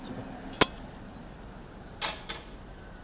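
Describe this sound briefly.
Scattered metallic clinks and clicks of a steel wrench and brackets being handled as an on-car brake disc lathe is bolted up and fitted around a brake disc.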